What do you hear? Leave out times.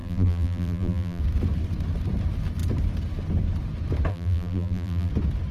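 Rain and road noise heard from inside a moving car: a steady low rumble of tyres and engine under a fainter hiss of rain on the roof and windscreen.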